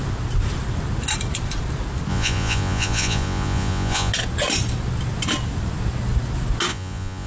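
Light metal clinks and taps from a metal camping mug or pot and its wire handle being handled and set over a small stove, in scattered clusters with the loudest clinks a little after the middle.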